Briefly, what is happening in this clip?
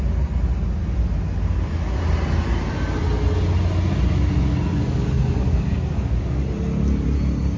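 Steady low rumble of road traffic.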